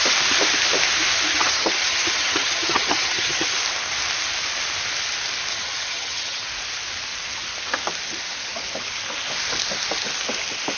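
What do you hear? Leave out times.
Water sizzling hard on a hot cast-iron cauldron-lid griddle, a loud steaming hiss with scattered crackles and pops. It fades gradually into a quieter sizzle as the broth settles.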